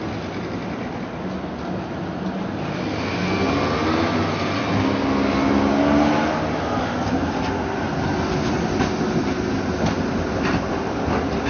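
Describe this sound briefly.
City trams running on street track.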